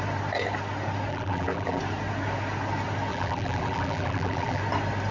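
Wooden spoon stirring a thick creamy sauce in a stainless steel pan, with three light knocks of the spoon against the pan, over a steady low hum.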